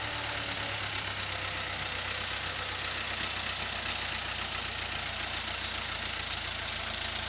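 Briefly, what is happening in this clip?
FIAT 640 tractor's diesel engine running steadily under load, pulling a cultivator through the soil.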